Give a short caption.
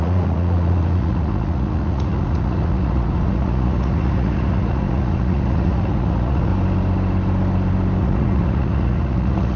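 Tour coach's engine running with a steady low hum at constant speed.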